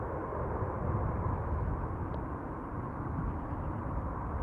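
Airbus A320 jet engines at takeoff thrust during the takeoff roll and lift-off: a steady, deep rumble.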